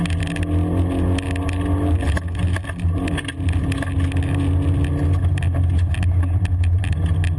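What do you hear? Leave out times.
Car engine heard from inside the cabin while driving on a rough gravel track, the revs rising and falling repeatedly with acceleration and gear changes, over a steady low drone, with frequent knocks and rattles from the rough surface.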